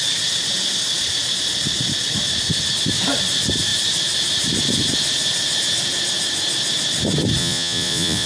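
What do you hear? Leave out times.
Steady high-pitched chorus of insects, such as cicadas or crickets, droning without a break.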